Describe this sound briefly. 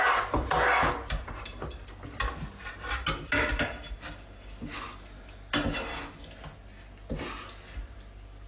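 A wooden spatula and a serving spoon scraping and knocking in a frying pan as browned minced meat is scooped out and spooned onto the tray.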